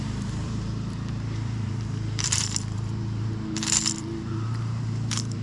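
Three short metallic clinks, about a second and a half apart, from a hard plastic lure's treble hooks as they are worked free of a small black bass's mouth, over a steady low hum.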